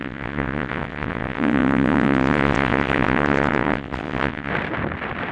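Dirt bike engine running under throttle, mixed with heavy wind rush on a camera riding with the bike; the engine note climbs about one and a half seconds in and the sound is loudest through the middle, easing briefly about three and a half seconds in.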